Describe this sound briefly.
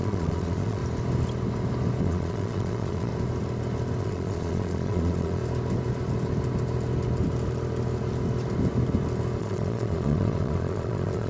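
Whale-watching boat's engine idling steadily alongside a humpback whale.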